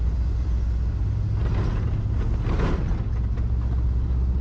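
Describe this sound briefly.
Volkswagen Kombi van driving along a paved street: a steady low rumble of engine and road noise.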